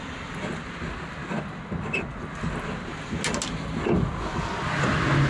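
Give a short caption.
A few sharp metal clanks.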